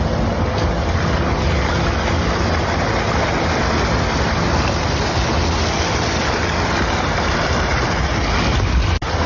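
Wind buffeting a phone's microphone: a steady rushing noise with a heavy low rumble, broken by a brief dropout a little past eight and a half seconds in.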